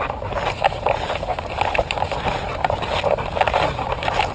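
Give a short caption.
Scraping, rubbing and light knocking of a harness-mounted action camera jostling against a walking dog's body, with irregular clicks and patter at each step on a dry dirt trail.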